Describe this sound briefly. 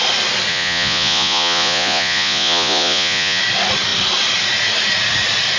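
Dyson V11 Absolute Extra cordless stick vacuum running on Boost, its highest suction setting: a loud, steady rushing hiss with a faint high whine as the nozzle on the extension wand is pushed over carpet.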